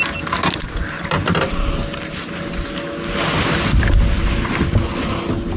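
Scattered clicks and knocks of fishing tackle against a boat, then a hooked fish splashing at the side of the hull about halfway through, followed by a few low thuds, all over a faint steady hum.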